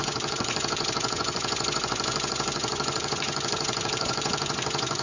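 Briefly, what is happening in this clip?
KMV SD01 vertical toy steam engine running steadily on live steam under load, driving a fan by belt.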